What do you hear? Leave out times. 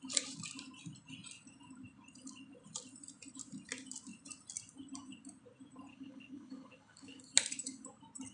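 Kitchen knife slicing bitter gourd into long thin strips.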